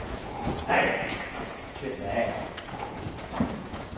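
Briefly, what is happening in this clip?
A horse's hooves striking the arena's dirt footing as it moves around on a longe line, with a person's voice calling out now and then.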